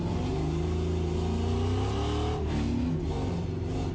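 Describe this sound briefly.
SN95 Ford Mustang drift car heard from inside the cabin.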